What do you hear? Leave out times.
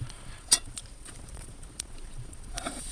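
Light metal clicks and scrapes of tongs working coals onto a cast-iron Dutch oven lid.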